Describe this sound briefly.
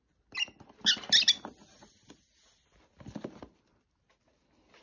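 Lovebird chewing and shredding cardboard, scratchy rustling and nibbling in spells with quiet gaps between. A few short high chirps come through now and then.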